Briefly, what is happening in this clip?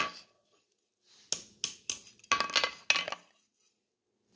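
Hand hammer striking red-hot steel on an anvil while rolling the hinge barrel of a forged skillet handle.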